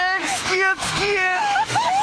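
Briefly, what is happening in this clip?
Snowmobile engine running.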